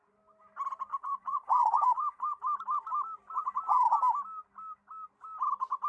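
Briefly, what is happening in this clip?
Zebra dove (perkutut) cooing.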